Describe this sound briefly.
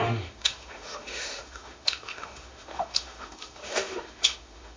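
Close-up eating sounds of a person chewing roast pork and rice: many short wet mouth clicks and smacks, some louder bites in between.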